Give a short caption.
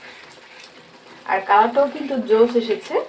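Creamy milk-based pasta sauce sizzling in a non-stick pan while a spatula stirs it, a low steady sizzle.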